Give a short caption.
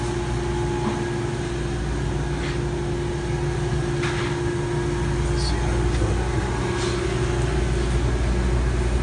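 The refrigeration unit of an old salad rail cooler, its small compressor and condenser fan, running with a steady hum after being charged with R-134a. A few faint clicks sound over it.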